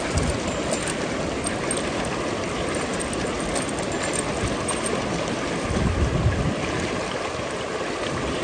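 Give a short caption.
River water rushing steadily, with a few brief low thuds and faint high clicks.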